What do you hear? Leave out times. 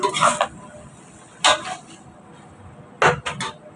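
Cooking utensils knocking and scraping against a wok while tossing stir-fried noodles and greens.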